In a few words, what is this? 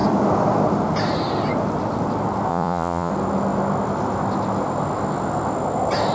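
animal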